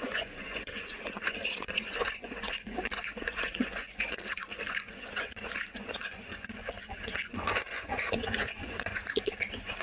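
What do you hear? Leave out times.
Rice and curry being mixed by hand on a plate, with chewing: irregular wet squishing and short smacking clicks.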